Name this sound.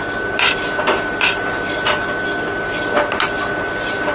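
spoon and saucepan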